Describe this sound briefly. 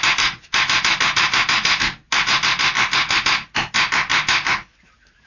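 Time-lapsed work on a car's front suspension: scattered light clicks of tools.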